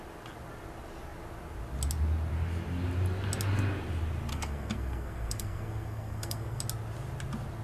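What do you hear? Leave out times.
Scattered computer mouse and keyboard clicks, a dozen or so spread unevenly, as spreadsheet cells are selected and cleared.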